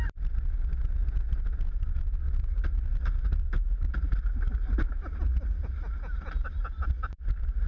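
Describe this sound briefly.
Luge cart rolling fast down a concrete track: a steady low rumble from the wheels and from wind on the helmet-mounted microphone, with frequent small rattles and clicks.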